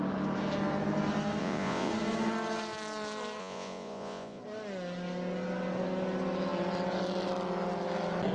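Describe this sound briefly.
Historic racing car engines running hard on track, their notes rising and falling with the revs.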